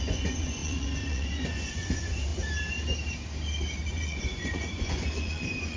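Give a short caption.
Indian Railways LHB passenger coaches rolling past on the track: a steady low rumble with wheels clicking over rail joints.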